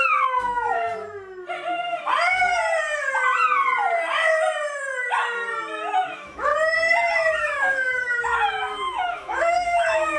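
A dog 'singing': a long string of high, drawn-out howls, each sliding down in pitch, one after another with short breaks between them.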